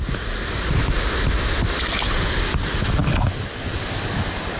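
Steady rush of creek water below a dam, with wind buffeting the microphone and a few knocks and splashes in the first three and a half seconds as a bass is let go under the water; after that the low rumble eases and only the water's hiss remains.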